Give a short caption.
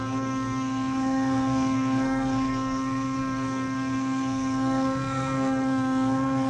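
Ski-Doo mountain snowmobile's two-stroke engine under way.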